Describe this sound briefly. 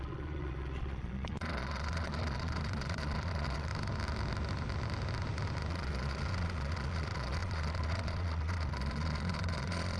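Vehicle engine running steadily at road speed, with constant wind and tyre noise on an onboard camera.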